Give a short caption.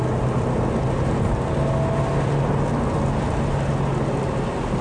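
Vauxhall Corsa driving along a country road.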